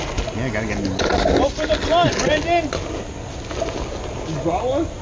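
A sharp clatter about a second in, then a person laughing, and laughter again near the end.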